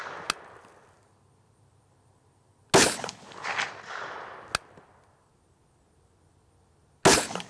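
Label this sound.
rifle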